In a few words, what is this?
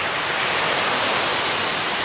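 sea waves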